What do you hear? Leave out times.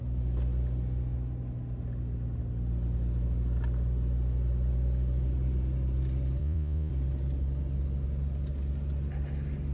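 Car engine and road noise heard from inside the moving car.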